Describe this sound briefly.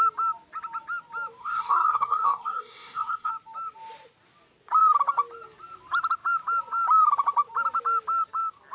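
Zebra dove (perkutut) singing.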